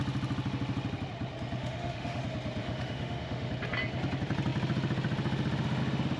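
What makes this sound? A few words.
motorcycle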